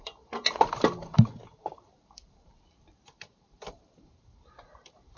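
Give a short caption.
Irregular knocks, clanks and rattles as a bike is pushed and wedged against steel gate posts in a narrow gap.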